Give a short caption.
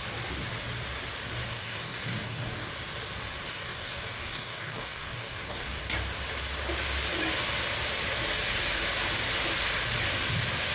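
Chopped vegetables and gundruk sizzling steadily as they fry in hot oil in an aluminium kadai, with a few sharp clinks of metal against the pan.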